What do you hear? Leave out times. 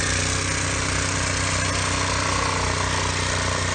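Ditch Witch R300 mini skid steer running with its vibratory plow attachment working: a steady engine drone under a fast, even hammering vibration as the plow blade pulls fiber cable through the lawn.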